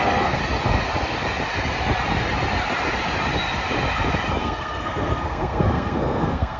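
Passenger coaches of a Class 47-hauled train passing close at speed: a steady rush and rumble of wheels on rail with light clatter. The sound eases as the last coach goes by and fades near the end as the train draws away.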